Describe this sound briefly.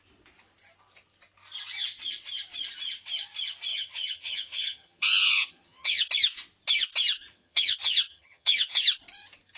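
Indian ringneck parakeet calling.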